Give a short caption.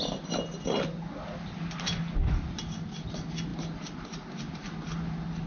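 Tubular steel turbo exhaust manifold being worked by hand onto the cylinder head studs, clinking and knocking metal on metal.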